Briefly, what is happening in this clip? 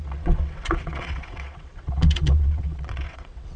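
Handling and movement noise from an airsoft player's gear and rifle: scattered clicks and knocks in several short clusters, with low rumbles of movement or wind on the camera's microphone that come and go.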